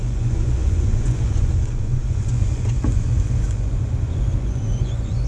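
Low, steady rumble of a car's engine and road noise heard from inside the cabin as the Ford Mustang pulls away slowly.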